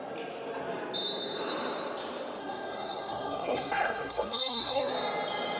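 Indoor handball play on a wooden sports-hall court: a ball bouncing, young players' voices calling out, and two high, steady squeals about a second long, one just after a second in and one about four and a half seconds in, all echoing in the large hall.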